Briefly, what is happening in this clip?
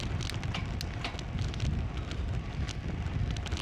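Ride noise from a bicycle climbing a road: a steady low rumble of wind on the microphone and tyre noise.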